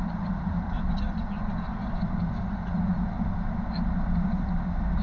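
Steady road and engine noise inside a moving car's cabin, driving through a road tunnel.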